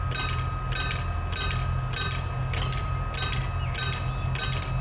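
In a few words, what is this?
crossing bell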